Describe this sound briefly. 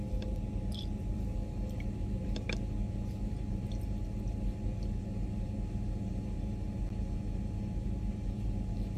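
Steady low room rumble with a faint constant hum, with a few light clicks and taps of glassware as a glass Erlenmeyer flask is swirled under a burette.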